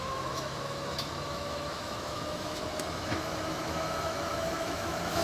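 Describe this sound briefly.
Hamburg U-Bahn DT3-E train under way, heard from the driver's cab: the traction motors whine in several tones that climb steadily in pitch as the train gathers speed, with scattered clicks from the wheels on the track.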